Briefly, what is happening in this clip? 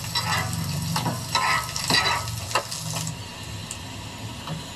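Parottas frying on a flat griddle: a steady oily sizzle, with scattered scrapes and taps of a spatula pressing and turning the bread on the griddle.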